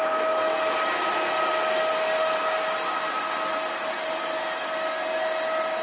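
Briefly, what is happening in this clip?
Trenitalia E.464 electric locomotive pushing a regional train away along the platform, running loud with steady whining tones over the rush of the wheels on the rails.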